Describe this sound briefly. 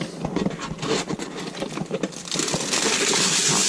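Aluminum foil being pulled from its box and crinkling.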